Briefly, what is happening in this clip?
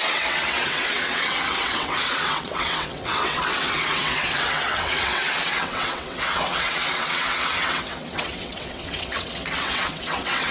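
Water spraying from a handheld hose spray nozzle onto a dog's thick, soapy coat and a tiled shower floor, rinsing out shampoo. The spray is a steady hiss that breaks off briefly again and again as the nozzle is released and squeezed.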